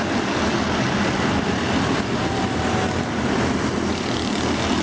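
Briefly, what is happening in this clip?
A field of scaled-down stock race cars running laps on an indoor arena track: their engines make a steady, dense din, with single engine notes rising and falling now and then as cars pass.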